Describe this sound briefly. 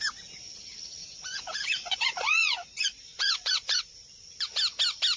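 Rose-ringed (Indian ringneck) parakeets squawking. Quick runs of shrill calls come first.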